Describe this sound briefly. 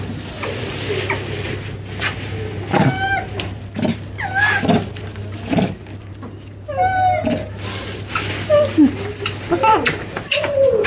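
Dog whining and giving short, pitched yelps.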